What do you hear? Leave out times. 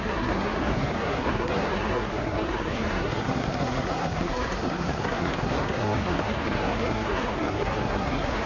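Quadcopter drone's propellers running steadily, with wind noise on the onboard camera's microphone.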